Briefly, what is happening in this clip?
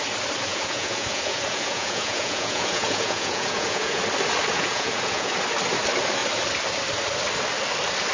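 Small mountain creek splashing down a little cascade over rocks: a steady rush of water.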